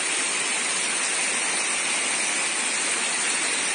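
Steady, even rush of water falling and cascading over rocks at a waterfall.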